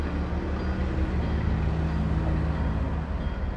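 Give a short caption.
ALCO S-6 diesel switcher's engine rumbling under load as it hauls a cut of freight cars up a street grade.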